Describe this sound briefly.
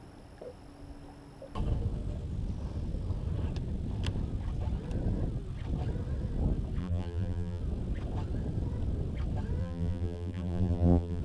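Low, uneven rumbling of wind on the camera microphone aboard a small boat on open, choppy water.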